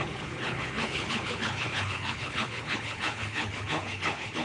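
Hand saw cutting wood in quick, even strokes, about three a second, over a steady low hum.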